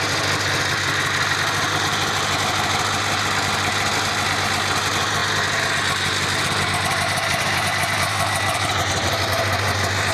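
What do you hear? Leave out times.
Polaris snowmobile engine idling steadily, running after its first start of the season.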